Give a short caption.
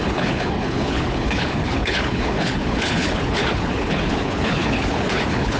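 Freight train's boxcars and tank cars rolling past, a steady rumble with the wheels clicking over the rail joints.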